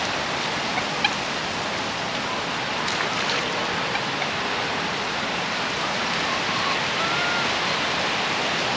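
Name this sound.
wind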